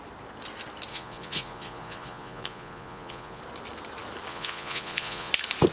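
A small felled conifer going over: scattered cracks and snaps of wood and branches that come thicker as it falls, then a heavy thud as the trunk hits the ground about five and a half seconds in.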